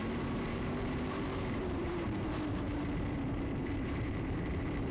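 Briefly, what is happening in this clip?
Midwest Modified dirt track race car's V8 heard from inside the car, run hard and very loud.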